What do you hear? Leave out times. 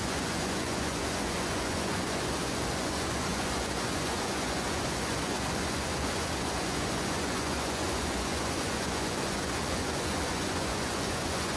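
Steady, unbroken rush of water from the Blanchard Springs waterfall as it pours out of the bluff.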